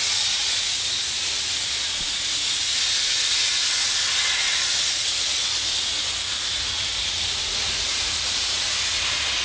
Hansaviertel, Berlin, Deutschland - sandblasting fronts
Berlin, Germany, 14 April 2016